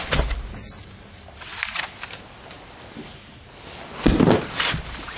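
Books being handled: soft rustling and small clicks, a sharp thump about four seconds in and another knock near the end, as books are shut or set down.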